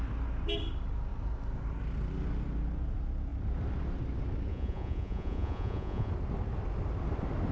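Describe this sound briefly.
Steady road and engine noise from a car driving, with several short horn toots along the way.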